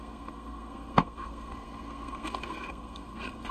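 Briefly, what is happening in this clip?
Lock cutters snapping through the metal extension piece of a door-lock cylinder at one of its breakaway tabs.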